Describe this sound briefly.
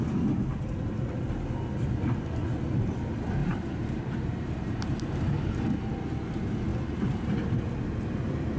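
Steady low rumble of a passenger train car rolling along the track at speed, heard from inside the car, with a few faint clicks.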